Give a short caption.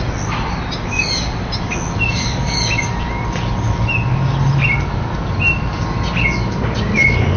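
Small captive birds chirping.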